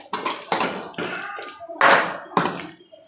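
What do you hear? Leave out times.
Steel ladle scraping and knocking against a metal kadhai while stirring a thick vegetable sabji, in about nine uneven strokes.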